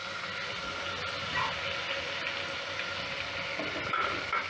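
Chopped tomatoes frying in hot oil in an aluminium pressure cooker: a steady sizzle. There are two short, louder sounds near the end.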